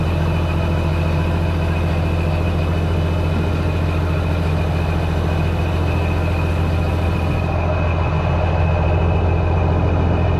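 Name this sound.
truck engine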